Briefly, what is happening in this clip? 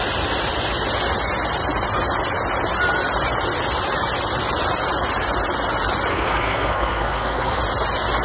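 Steady rushing hiss of a waterfall, an even, unbroken wash of falling water.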